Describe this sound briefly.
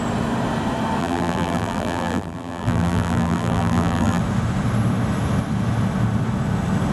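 Combine harvesters running while cutting wheat, among them a tracked Claas Lexion.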